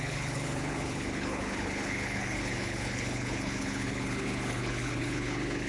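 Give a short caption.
A motor running steadily at constant speed, a low even hum that does not change in pitch.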